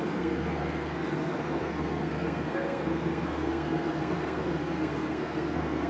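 Steady low hum with an even hiss, the running sound of a stopped monorail car's air conditioning and electrical equipment.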